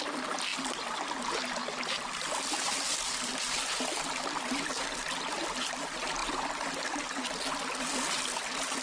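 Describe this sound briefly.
Steady rush of running water from a small stream, with a few faint clicks from above it.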